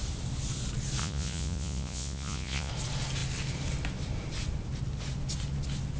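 A metal soft-tissue scraper drawn in short, repeated strokes over the skin of the back, a soft rasping friction sound, as in instrument-assisted scraping to pull apart adhesions. A steady low hum runs underneath.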